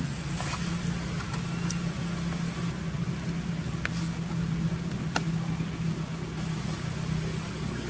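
Steady low hum of a running engine, with a few faint sharp ticks and snaps over it.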